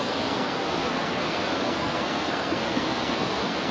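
Rocky mountain stream rushing over boulders: a steady, even rush of flowing water.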